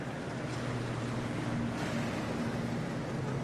Santiago de Cuba, calle Alameda, traffic
6 December 2003, ~11:00